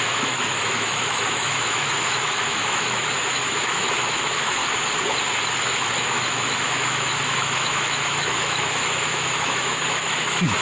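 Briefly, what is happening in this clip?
Steady rush of a small forest stream under a constant high drone of insects, with a few short high trills now and then.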